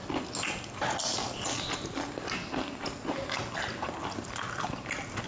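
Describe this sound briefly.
Crisp papad being bitten and crunched close to the microphone, with chewing in between.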